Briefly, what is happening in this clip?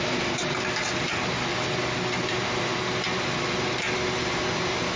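Scattered light metallic clicks and clinks of hand wrenches handled on the pipe fittings under an air compressor's pressure switch, over a steady machine hum.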